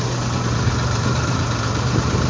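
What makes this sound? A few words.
tractor engine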